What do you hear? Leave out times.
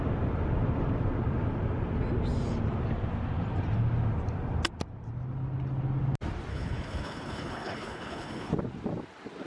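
Steady road and engine noise inside a car cabin at highway speed, with a low hum that swells now and then.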